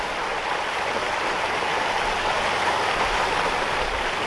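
Steady rush of splashing, churning pool water close by.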